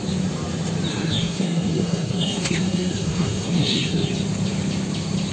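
Outdoor ambience: a few short, falling bird chirps scattered over a steady low hum.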